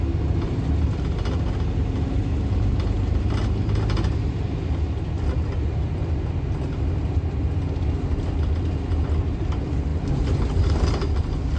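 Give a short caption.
Bus engine running with a steady low rumble, heard from inside the passenger cabin.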